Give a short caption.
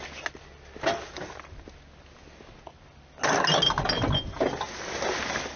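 Rubbish clattering and knocking in a dumpster as it is shifted about.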